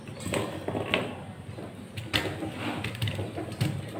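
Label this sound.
knife cutting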